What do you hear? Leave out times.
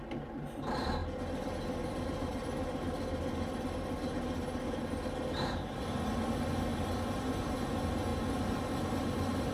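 An Industrial Brownhoist 250-ton railroad wrecking crane running steadily as its boom is lowered, a continuous machinery drone with steady tones.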